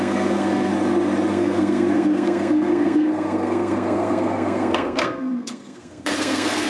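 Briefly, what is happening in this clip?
A mini metal lathe running steadily, its motor and gear train giving a constant whine while a tool turns a metal workpiece.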